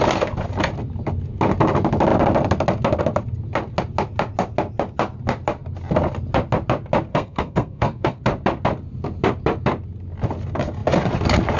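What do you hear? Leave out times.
Plastic blister packaging and a cardboard toy box being handled and opened by hand: crinkling plastic and crackle, with runs of quick sharp clicks.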